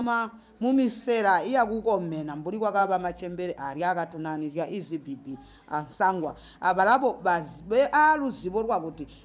Sikalenge, Binga, Zimbabwe - We are basket weavers in Sikalenge...
Elina Muleya belongs to a group of basket weavers in Sikalenge Ward. Elina tells how the group was formed. She talks about the challenge of getting Ilala leaves for weaving. The palm tree doesn’t grow well in their area. The women have to walk far, in to the neighboring Ward, Simatelele, to find the leaves. Elina describes how the Ilala leaves are cut and prepared for the weaving and about some of the common patterns the women are weaving in to the baskets. It’s a knowledge that mainly the elder women are still having and cultivating. Achievements of the group include that the women are now owning live-stock, chickens and goats; their goal is to have a garden together at the Zambezi (Kariba Lake), grow tomato and vegetable and sell them. A challenge for the group of weavers is the small market in their area, even though they also sell a bit via the Binga Craft Centre.